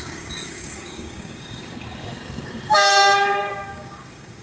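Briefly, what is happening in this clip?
Đổi Mới class D19E diesel-electric locomotive approaching and passing with a passenger train.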